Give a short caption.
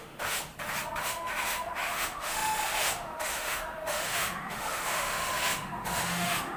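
Paintbrush bristles sweeping across a large loudspeaker cone in quick repeated scratchy strokes, dusting the cone clean before a coating is brushed on.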